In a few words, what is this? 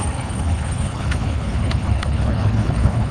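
truck engine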